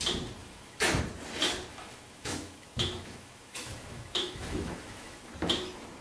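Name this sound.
corncrake chick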